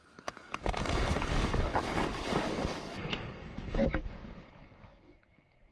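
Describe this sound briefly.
Rustling and handling noise as a shotgun is raised inside a layout blind, with a few sharp clicks.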